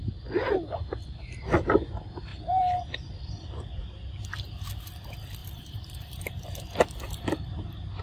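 Macaque troop in the open: a few short, soft calls and squeaks, the loudest about one and a half seconds in, with a brief steady note soon after and scattered light ticks and rustles, over a steady insect drone.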